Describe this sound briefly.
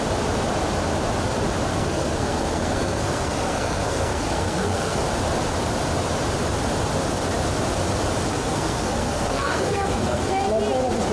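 Steady background hiss and hum of a busy open space, with faint, indistinct voices.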